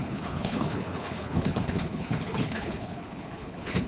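A 1977–1980 UTDC CLRV streetcar heard from inside at the front while running along the track: a steady rumble with a run of irregular knocks and rattles through the first half, and one sharp click near the end.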